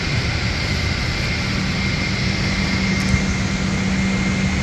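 Airliner cabin noise: a steady rush of air with a low hum and a faint high whine.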